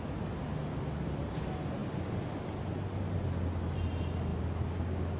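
Steady road traffic noise of passing vehicles, with a low engine hum that grows stronger about halfway through.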